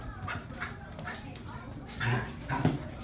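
A small dog giving a string of short whines and yips while playing, with the two loudest coming about two and a half seconds in.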